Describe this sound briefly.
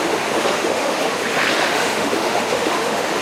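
Shallow rocky stream running steadily, a constant rushing water sound, with a few sharp clicks over it.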